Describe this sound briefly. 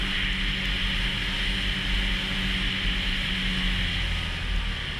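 Snowmobile engine and track running under way.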